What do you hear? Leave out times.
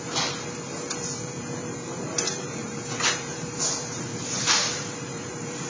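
Aviation snips notching sheet-metal duct elbow pieces, giving sharp metallic clicks at irregular intervals, with the thin metal pieces clattering as they are handled and laid on the wooden bench. A steady shop hum with one constant tone runs underneath.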